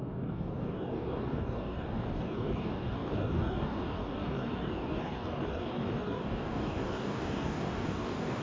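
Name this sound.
rocket engine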